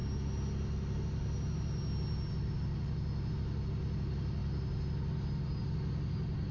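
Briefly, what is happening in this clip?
Cummins ISX inline-six diesel of a Kenworth W900L truck running steadily on the highway, heard from the cab.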